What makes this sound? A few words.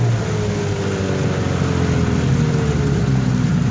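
outboard motor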